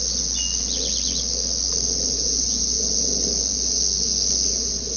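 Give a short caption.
Timber rattlesnake rattling: a steady high-pitched buzz that swells and eases slightly, the defensive warning of a snake pinned down with snake tongs.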